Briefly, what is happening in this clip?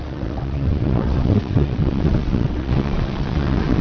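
Wind buffeting the microphone of a camera on a slalom waterskier, over the rush of water spray off the ski as it cuts back and forth across a tow boat's wake.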